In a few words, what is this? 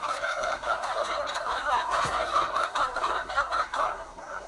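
chicken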